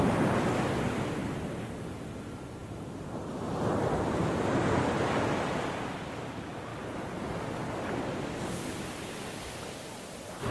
Faro - Portugal
Ambiance plage
Portugal, 6 October, 15:30